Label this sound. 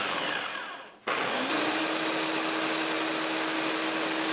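blender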